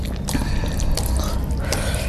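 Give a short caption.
Close-miked chewing of a mouthful of rice and curry eaten by hand, coming in repeated short bursts.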